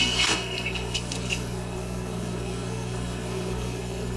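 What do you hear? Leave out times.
Electrohome 652 record player running through its change cycle.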